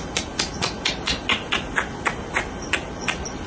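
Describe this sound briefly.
Ferret dooking.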